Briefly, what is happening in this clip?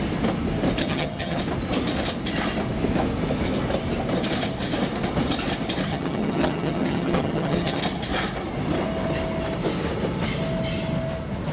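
A KRDI diesel multiple unit approaching and passing close by. Its running noise builds up.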